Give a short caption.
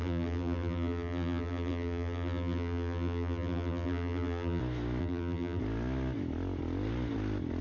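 Sport ATV engine running under throttle, heard from on board, its pitch rising and falling as the rider gets on and off the gas.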